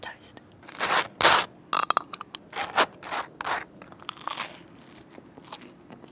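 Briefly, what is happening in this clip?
A knife spreading Vegemite across toast, right up against a clip-on microphone: a series of dry scrapes and crunches.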